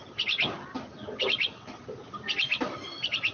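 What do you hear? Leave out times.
A caged myna chirping over and over.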